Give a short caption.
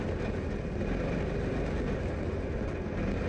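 Off-road go-kart engine running steadily under load while the kart drives over dirt, heard loud and close through the front-bumper camera with the frame's vibration on it.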